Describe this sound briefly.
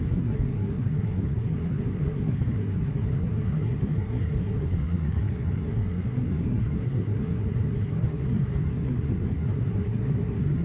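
Steady low cabin drone of a Boeing 787-8 in flight, heard from inside the cabin: engine and airflow noise, with a steady hum running through it.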